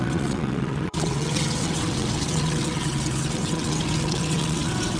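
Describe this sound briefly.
Water pouring from a plastic jug and water bag onto clothes in the wash basin of a twin-tub washing machine, over the steady hum of a portable generator.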